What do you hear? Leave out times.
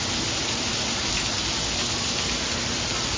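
Heavy rain pouring onto a street and pavement, a steady hiss.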